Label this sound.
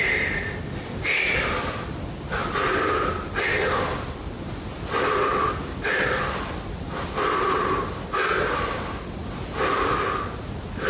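breathing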